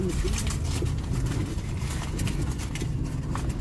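Car engine idling, heard from inside the cabin as a steady low rumble, with scattered light clicks.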